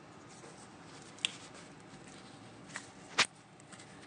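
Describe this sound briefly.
Light clicks and taps of a spin-on oil filter being screwed on by a gloved hand.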